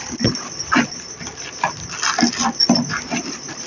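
A cardboard product box and its plastic wrapping handled on a table: a few light knocks, about half a second and a second in and again at the end, with rustling, and short whining sounds in between.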